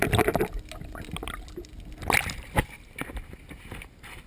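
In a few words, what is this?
water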